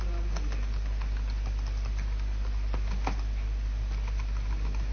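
Computer keyboard typing: irregular, scattered keystroke clicks as a terminal command is entered, one clearer click about three seconds in. A steady low electrical hum runs underneath.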